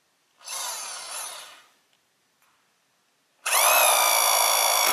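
Hammer drill boring a Tapcon pilot hole: a short run of drilling a little over a second long, then, from about three and a half seconds in, a longer, louder run with a high motor whine that dips in pitch as the bit bites.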